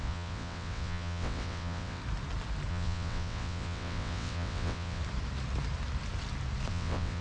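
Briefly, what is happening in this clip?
Light rain falling on trees and fallen leaves: a steady hiss with scattered, irregular drop ticks and a low rumble underneath.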